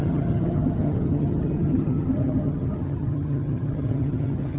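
Steel roller coaster train running along its track: a steady low rumble that eases a little about three seconds in.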